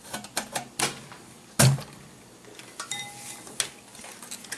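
Clicks and knocks of handling, with one loud thump just before two seconds in and a short, light metallic ring a little after three seconds, as the camera and kitchenware are moved.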